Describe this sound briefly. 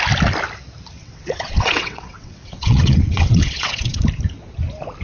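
Wading through shallow muddy water.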